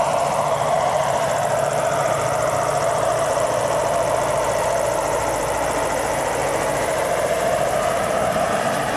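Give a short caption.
Turbine engine and spinning rotor of a giant-scale RC AH-64 Apache model helicopter, a steady whine with rotor noise.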